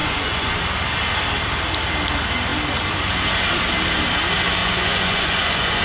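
Airplane flying over, a steady low rumble of jet noise, with faint distant voices underneath.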